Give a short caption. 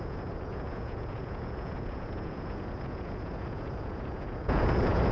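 Bass boat running at speed on open water: a steady rumble of outboard motor, hull and wind.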